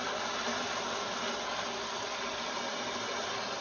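Water from a Moen Adler pull-down kitchen faucet's spray head, in spray mode, running into an empty plastic bucket: a steady, even hiss of splashing water.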